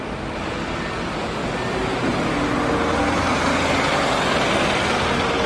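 Single-deck city bus driving past: engine and tyre noise growing louder over the first few seconds and staying loud as it goes by.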